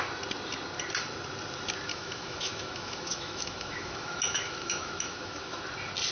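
A spoon clinking and clicking lightly against a metal cooking pot at irregular moments while salt is stirred into the spiced water.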